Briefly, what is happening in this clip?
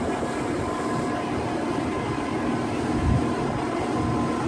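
Speedboat engines running at cruising speed under way, a loud steady drone with a few held tones over the rush of the hull through the water, heard from inside the covered passenger cabin.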